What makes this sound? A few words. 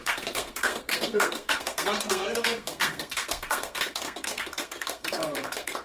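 applause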